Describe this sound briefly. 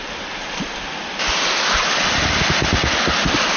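River water rushing and splashing around an inflatable river tube as it drifts into a choppy riffle.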